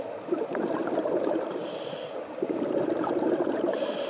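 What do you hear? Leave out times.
Scuba diver breathing through a regulator underwater.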